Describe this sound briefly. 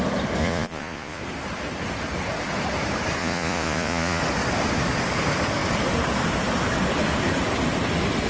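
Floodwater rushing over a dam spillway in a steady roar of whitewater, the lake running about two feet over the spillway crest.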